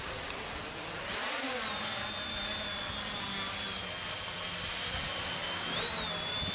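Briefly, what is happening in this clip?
Tricopter's three Turnigy NTM Prop Drive 28-26 1350KV brushless motors and propellers whining in flight, the pitch wavering with throttle corrections.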